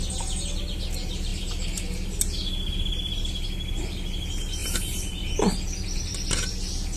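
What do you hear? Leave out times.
Small songbirds chirping and twittering.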